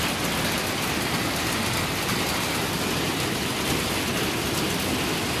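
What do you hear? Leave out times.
Hail and heavy rain falling steadily on sheet-metal roofs and foliage: a dense, even patter of many small hard ticks over the hiss of the downpour.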